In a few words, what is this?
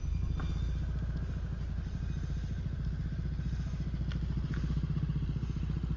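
motorcycle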